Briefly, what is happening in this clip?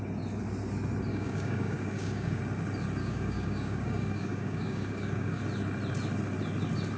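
Samsung top-loading washing machine running on a test after its control module was replaced: a steady motor hum with the tub churning its load.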